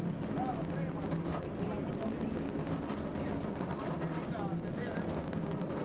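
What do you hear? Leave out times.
San Francisco cable car running along its track: a loud, steady rumble with a low hum and many small clicks and rattles, with passengers' voices in the background.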